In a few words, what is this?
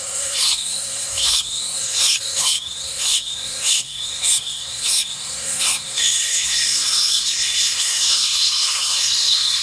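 rotary tool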